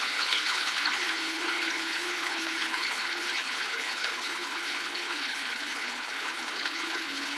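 Prawn vadas frying in hot coconut oil in a pan: a faint, steady sizzle with small scattered crackles.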